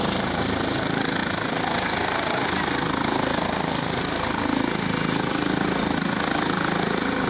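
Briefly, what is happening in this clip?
Eurocopter EC135 twin-turbine helicopter lifting off: steady rotor and engine noise.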